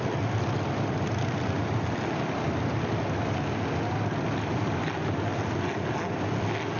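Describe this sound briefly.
Engines of demolition derby cars running and revving together in a loud, continuous din.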